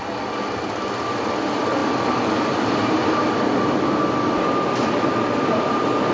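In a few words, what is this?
factory machinery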